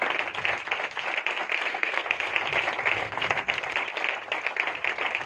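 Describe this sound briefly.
A congregation clapping in praise: many hands in steady applause.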